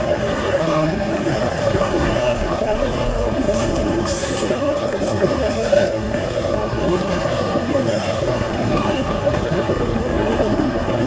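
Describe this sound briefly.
Norfolk Southern freight train's cars rolling past at a grade crossing: steady wheel-on-rail noise with a high, held squeal and a few sharp clicks.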